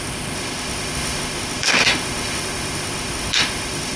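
Two short clicks as tiny plastic miniature toy food pieces are handled, the first a little before two seconds in and a smaller one about three and a half seconds in, over quiet room tone.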